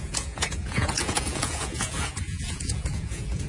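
Close handling noise: irregular light clicks, taps and rustles over a low steady rumble, as golden snub-nosed monkeys handle food and paw at the keeper's jacket right by the phone.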